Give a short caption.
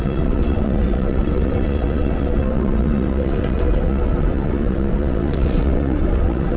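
Airliner cabin noise in flight, a steady low rumble of jet engines and rushing air heard from inside the cabin, with a couple of light clicks.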